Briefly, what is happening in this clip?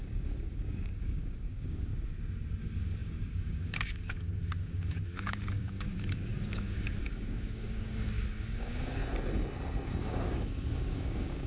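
Race snowmobile running at speed over lake ice, heard from an onboard camera under heavy wind rumble.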